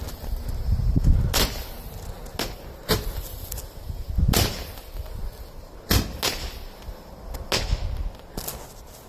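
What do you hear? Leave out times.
Small consumer fireworks from a Standard Fireworks Lucky Star selection box.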